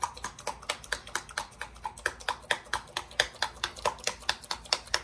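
Plastic paint bottle holding a freshly mixed cell activator being shaken hard and steadily, its contents and lid knocking in a quick, even clicking rhythm of about five a second.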